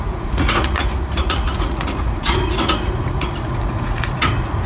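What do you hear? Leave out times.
Scattered light clicks and rattles of a wire rat cage as a pet rat and a brush handle poked through the bars knock against the wire.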